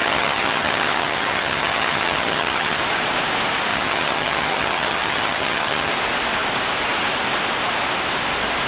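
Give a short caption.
Heavy rain falling steadily on the rooftops, a dense even hiss.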